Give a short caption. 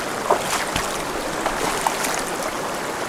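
Small mountain stream running over rocks close by, a steady rush of water with a few faint ticks.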